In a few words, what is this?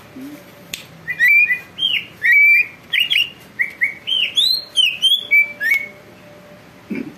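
leafbird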